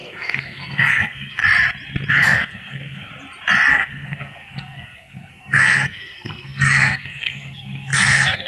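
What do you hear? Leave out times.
Birds chirping outdoors.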